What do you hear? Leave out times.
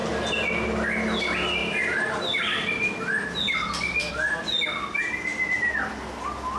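White-rumped shamas singing from hanging cages: a continuous stream of varied whistled phrases, rising and falling glides and quick chattering notes.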